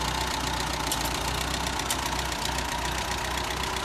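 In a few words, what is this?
tractor engine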